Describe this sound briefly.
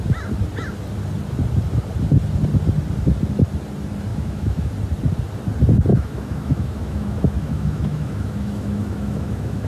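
Soft, irregular thuds of a soccer ball being dribbled with short touches on grass.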